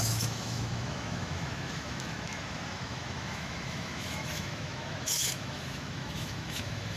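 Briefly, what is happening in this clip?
Steady low hum and background hiss, broken by a few short hissing bursts.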